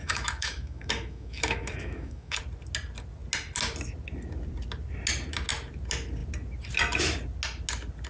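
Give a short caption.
Irregular light clicks and taps of a hand tool working loose a mounting screw on a bicycle's mechanical disc brake caliper.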